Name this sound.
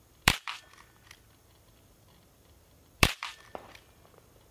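rifle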